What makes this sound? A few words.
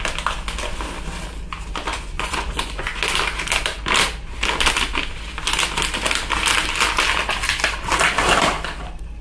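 paper bag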